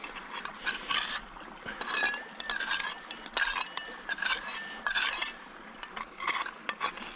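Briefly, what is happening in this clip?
Metal crevicing tool and scoop scraping and scratching gravel and clay out of a rock crevice, in quick irregular strokes.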